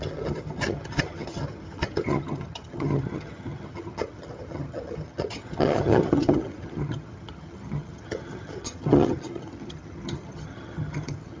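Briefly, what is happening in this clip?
Intermittent rubbing and scraping with scattered small clicks as a soldering iron tip and solder wire are worked along a seam between a metal band and a can.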